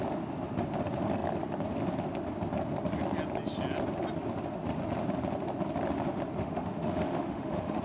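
A fireworks display going off continuously: a dense crackle and din at a steady loudness, with indistinct crowd voices mixed in.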